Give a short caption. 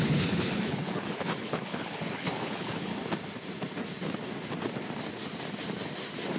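Rocky Mountaineer passenger train's wheels running on the rails, heard from on board.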